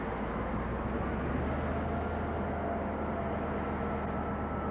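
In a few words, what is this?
diesel locomotive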